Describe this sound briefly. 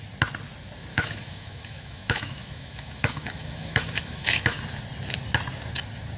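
Basketball bouncing on an outdoor asphalt court during a dribbling drill.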